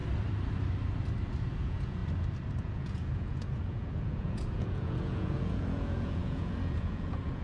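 Steady low rumble of street traffic, with a few light clicks of a metal spoon against the wok as fried corn is scooped out. The sound cuts out completely near the end.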